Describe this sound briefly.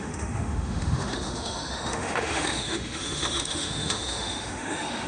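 ARRMA Mojave 4S RC truck's brushless electric motor and geared drivetrain whining as it is driven and slid across loose dirt.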